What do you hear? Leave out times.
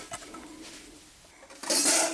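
Camping cookware clattering and clinking: a pot, its lid and utensils knocked and set down over and over while nurungji (scorched-rice porridge) is made.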